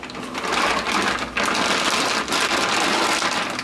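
Clear plastic bag crinkling and rustling in irregular bursts as a shotgun wrapped in it is handled and lifted out of its box.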